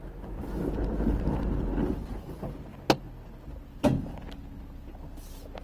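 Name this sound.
car engine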